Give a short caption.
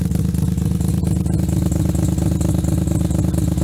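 Mazda FD3S RX-7's turbocharged 13B two-rotor rotary engine idling at the exhaust tip with a rapid, uneven "chop".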